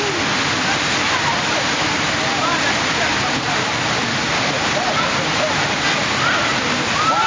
Zeche Zollverein, Essen, Deutschland - essen, zeche zollverein, schacht XII, water tower installation
Am Schacht XII - der Klang von Besuchern und einem Wasser Turm - einer temporären Installation von rAndom International zur Ausstellung "urbane Künste" 2013. Eine Aufnahme freundlicherweise für das Projekt Stadtklang//:: Hörorte zur Verfügung gestellt von Hendrik K.G. Sigl
At Schacht XII- the sound of a water tower and visitors - at a temporary installation by rAndom International presented at "urban arts" in 2013
you can watch a video documentation of the object here:
Projekt - Stadtklang//: Hörorte - topographic field recordings and social ambiences